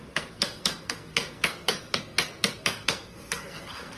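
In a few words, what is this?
potato mashing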